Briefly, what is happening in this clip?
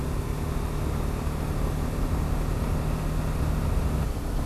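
BMW G 310 GS single-cylinder engine running at a steady pace in a low gear while riding on gravel, over a constant rush of wind and tyre noise.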